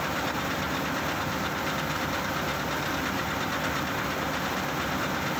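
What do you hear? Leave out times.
CLAAS Crop Tiger 30 Terra Trac combine harvester running steadily while its unloading auger discharges threshed paddy into a trailer; the engine and machinery give an even, unbroken drone.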